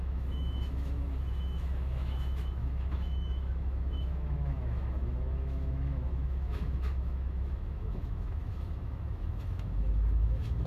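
Volvo D10A-285 diesel engine of a Volvo Super Olympian double-decker bus running with a steady low rumble at a standstill. About ten seconds in, the engine grows louder as the bus pulls away. A run of short high beeps sounds over it in the first four seconds.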